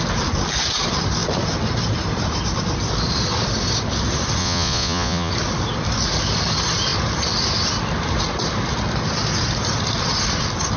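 Sidewalk chalk scraping on a concrete sidewalk, a faint, uneven scratching as lines are drawn, with two sharp clicks, one near the start and one about three-quarters of the way through.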